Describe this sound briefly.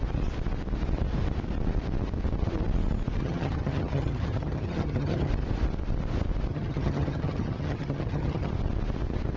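Wind buffeting an open-air phone microphone: a loud, steady low rumble.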